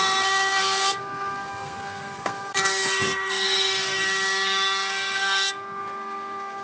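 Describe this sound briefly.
Green combination woodworking machine (jointer, thickness planer and table saw in one) running with a steady motor hum and whine, with a board being planed across its jointer cutterhead.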